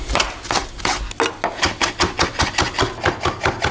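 Chef's knife chopping fresh parsley on a wooden cutting board: quick, even knocks of the blade on the board that speed up to about five a second after the first second or so.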